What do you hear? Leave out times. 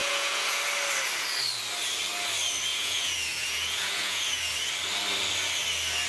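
Electric angle grinder with a cut-off wheel cutting through the copper windings of an electric motor stator, running with a steady high whine.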